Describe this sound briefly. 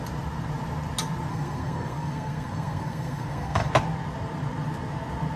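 Steady low hum of kitchen appliances running.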